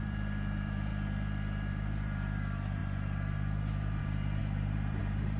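Kubota BX23S compact tractor's three-cylinder diesel engine running steadily at a constant speed.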